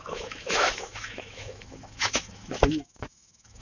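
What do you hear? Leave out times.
A domestic cat giving several short meows, among scuffing and rustling noises.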